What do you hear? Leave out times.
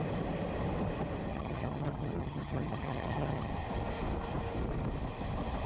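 Kulik Express passenger train running on the rails, heard from inside the coach: a loud, steady rumble with the clatter of the wheels over the track.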